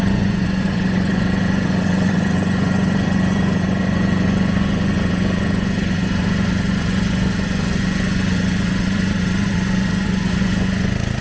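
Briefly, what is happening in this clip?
Inboard or outboard motor of a small wooden riverboat running steadily underway: an even, low drone that holds one pitch.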